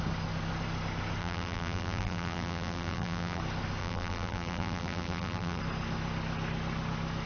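Compact loader tractor's engine running steadily at low revs as the tractor creeps forward.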